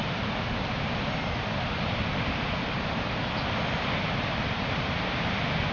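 Steady wind noise buffeting the microphone over the constant wash of breaking surf.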